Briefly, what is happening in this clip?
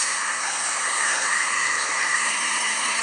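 Natural-gas garbage truck pulling away, its engine and drivetrain whine climbing slowly in pitch as it gathers speed.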